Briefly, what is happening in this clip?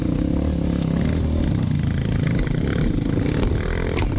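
Dirt bike engine running under load on a rough uphill trail, heard from a helmet-mounted camera.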